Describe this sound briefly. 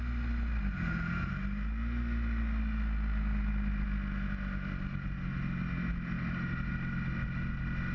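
Ducati motorcycle's twin-cylinder engine running hard on track, heard from onboard along with the rush of riding.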